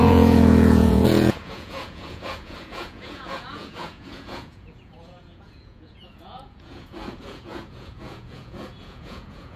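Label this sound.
motor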